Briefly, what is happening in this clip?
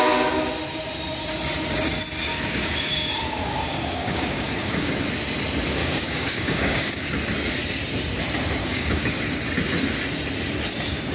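Canadian Pacific freight locomotive's air horn blowing a chord in several blasts as the train approaches, the last one long. The steady noise of the freight cars rolling past follows.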